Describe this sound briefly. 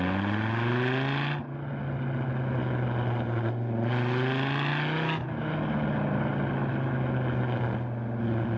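Cammed Gen 2 Dodge Viper GTS 8.0-litre V10 with an aftermarket exhaust, driving: the engine note climbs and drops through several accelerations, with steady cruising between.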